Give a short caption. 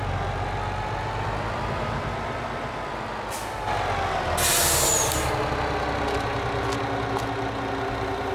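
Truck engine running, its pitch rising and falling slowly as it is revved up and eased back.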